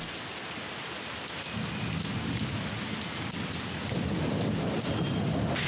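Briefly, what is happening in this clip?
Outdoor crowd applause with a low rumble underneath.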